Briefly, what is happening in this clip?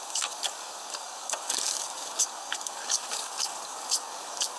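Small birds pecking at sunflower seeds on a feeder tray: irregular sharp taps and clicks of beaks on seed and tray.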